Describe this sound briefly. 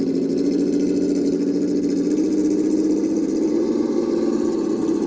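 Simulated engine sound from an ESS-Dual Plus sound module on an RC Traxxas TRX-4 Chevy Blazer, played through the truck's speaker as it pulls a boat trailer.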